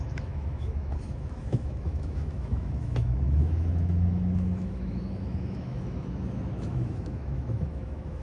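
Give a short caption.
A person climbing a truck camper's tubular rear ladder.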